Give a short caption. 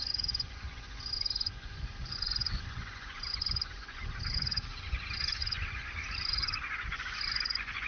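Frogs calling at a waterhole.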